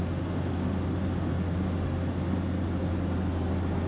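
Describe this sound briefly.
Diesel engine of a compact earthmoving machine running steadily, with a constant low hum.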